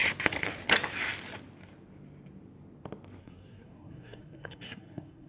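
A picture book's paper page being turned by hand: a rustle and crinkle lasting about a second and a half, then a few faint ticks of the paper settling.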